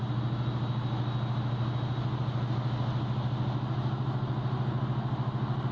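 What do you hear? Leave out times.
A steady low engine-like hum running at an unchanging pitch and level.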